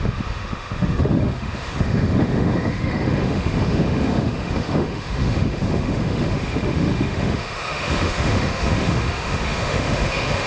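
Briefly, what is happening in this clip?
John Deere 8335R tracked tractor's six-cylinder diesel running under load while pulling a Baselier rotary cultivator/ridger.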